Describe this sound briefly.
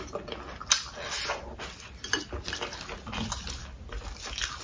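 Close-miked chewing and crunching of food, with many sharp, irregular clicks and snaps, while fresh basil leaves are stripped from their stems.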